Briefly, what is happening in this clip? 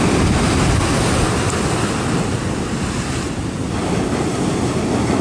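Sea surf washing against a rocky shore.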